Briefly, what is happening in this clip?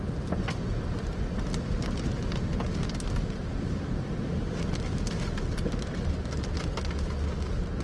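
Hurricane wind and heavy rain.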